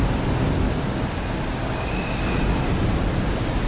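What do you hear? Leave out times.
Hurricane wind and driving rain: a loud, steady rushing that swells and eases in gusts.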